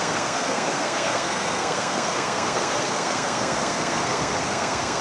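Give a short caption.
Steady rush of a fast-flowing stream.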